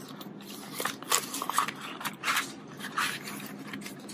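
Clear plastic zip pouch and Australian polymer banknotes crinkling and rustling as they are handled, in a string of short scratchy crinkles.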